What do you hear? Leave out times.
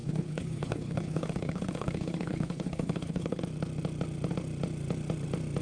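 Small carburetted motorcycle, its exhaust modified to sound like a helicopter, running loud while being ridden: a fast, steady chopping beat with a couple of brief changes in revs.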